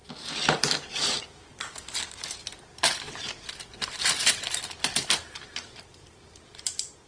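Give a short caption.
Small plastic building-kit pieces clattering and rattling against each other as a hand spreads and shuffles them across a cutting mat, in several bursts of dense clicking with short pauses between.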